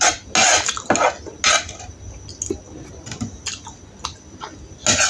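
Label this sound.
spoon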